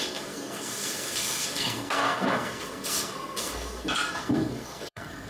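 Covered steel pan of tomato and soybean pickle cooking on a gas stove: a steady hiss with several sharp metal clinks and knocks, the loudest about two seconds in and two more near the end.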